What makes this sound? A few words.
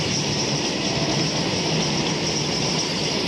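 freight train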